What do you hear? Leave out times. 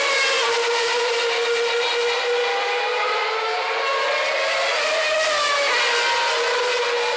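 Several 2012 Formula One cars' 2.4-litre V8 engines running at high revs out of sight, their overlapping notes rising and falling in pitch as they accelerate and lift off.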